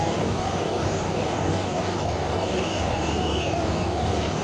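Steady low drone of a river passenger launch's diesel engine running at cruising speed.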